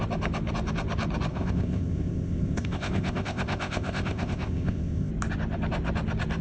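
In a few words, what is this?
scratch-off ticket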